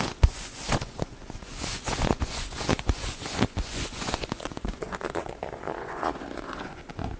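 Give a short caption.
Faux-leather neck pillow handled right against the microphone.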